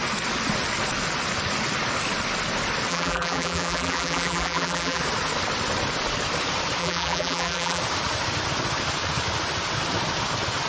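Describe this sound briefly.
Water rushing steadily through the spillways of a small model dam and churning down a dirt channel below a paddle-wheel turbine.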